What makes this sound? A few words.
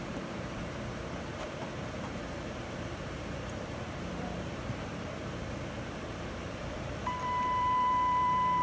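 test tone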